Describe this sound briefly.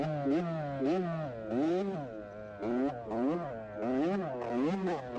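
Kids' motocross bike engine revving up and down as the rider works the throttle through the race.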